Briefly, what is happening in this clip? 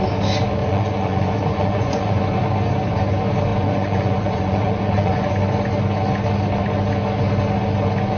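Samsung WW90J5456FW front-loading washing machine.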